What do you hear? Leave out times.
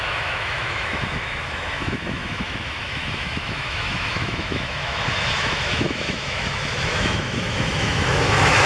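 Boeing 737 jet airliner landing and rolling out on the runway.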